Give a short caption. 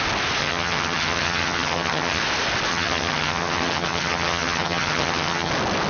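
Loud, steady rush of wind over the microphone of a camera on a moving motorcycle at road speed, covering the engine and tyre noise.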